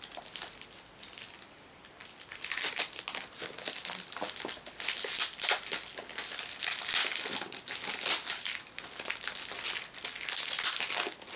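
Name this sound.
plastic wrapping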